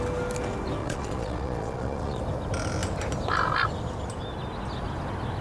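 A domestic duck quacking once, a short call just before three and a half seconds in, over a low steady outdoor background. A single sharp click comes a little after half a second in.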